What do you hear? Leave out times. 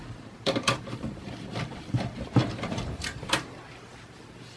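Irregular clicks and light knocks of a Phillips screwdriver working the power supply's retaining screw at the back of a steel desktop computer case, with handling of the metal chassis.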